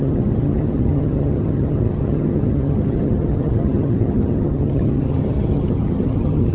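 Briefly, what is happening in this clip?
Airbus A320 cabin noise: a steady low rumble of engines and rushing air.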